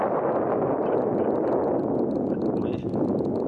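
Wind buffeting the camera microphone: a loud, steady rush of noise with no words over it.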